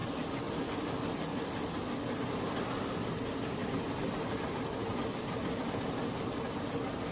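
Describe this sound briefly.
Rotary glass-bottle washing machine running steadily: water spraying and brush rollers spinning against the bottles, with a faint motor hum underneath.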